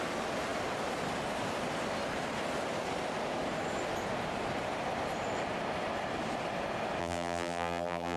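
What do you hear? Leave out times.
A train running through the station: a steady rumble of wheels on rail that holds the same level throughout.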